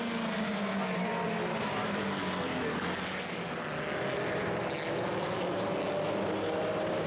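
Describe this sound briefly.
A pack of historic Formula Vee racing cars with air-cooled Volkswagen Beetle-based flat-four engines passing at racing speed. Several engines overlap, their notes sliding up and down in pitch as the cars go by.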